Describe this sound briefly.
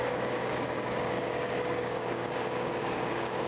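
Combine harvester running steadily while cutting wheat: its engine and threshing machinery make an unbroken drone with several steady tones, heard close up from the open operator's platform.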